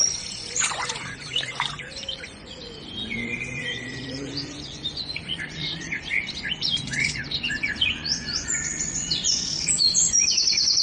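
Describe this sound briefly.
Songbirds singing.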